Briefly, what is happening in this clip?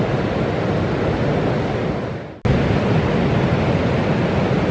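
Breaking ocean surf with wind buffeting the microphone: a steady, full rushing noise, heaviest in the low range.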